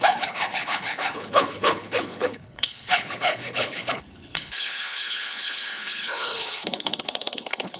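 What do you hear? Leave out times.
Hand tools working solid wood in short clips one after another: a chisel tapping and cutting, a handsaw rasping through a block in repeated strokes, and a chisel paring off curls of wood.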